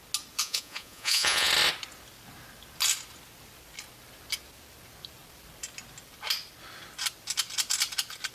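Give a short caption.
Steel parts of a 1911A1 pistol being reassembled by hand: scattered metal-on-metal clicks and clinks.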